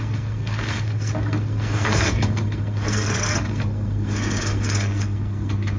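Blue tarpaulin sail rustling and flapping in swells as it is rolled up around the mast by a homemade furling unit, with scattered clicks and rattles from the furling line and gear over a steady low hum.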